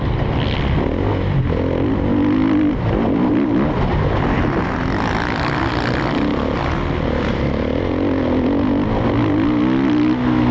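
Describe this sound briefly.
Motocross bike engine under race load, heard from a camera mounted on the bike, revving up and dropping off again and again as the rider accelerates, shifts and backs off for corners and jumps.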